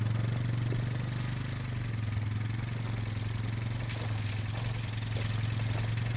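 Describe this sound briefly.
ATV (quad) engine running steadily while riding a rough trail.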